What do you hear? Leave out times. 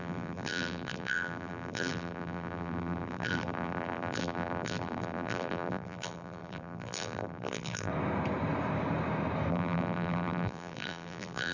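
Hand hammer striking hot steel on an anvil, the anvil ringing with each blow.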